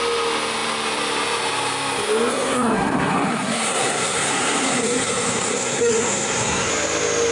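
BMW M140i's turbocharged B58 straight-six running at steady revs through a stainless steel performance exhaust with a de-cat downpipe. About two seconds in there is a brief, louder surge, then it settles back to the same steady note.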